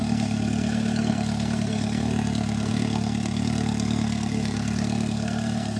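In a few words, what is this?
motorcycle engine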